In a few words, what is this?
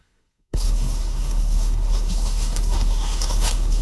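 paper filter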